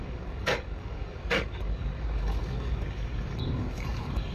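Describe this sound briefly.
Steady low background rumble.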